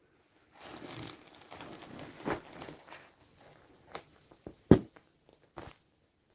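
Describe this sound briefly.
Vinyl of an inflatable pool toy being handled and pierced with a metal pin.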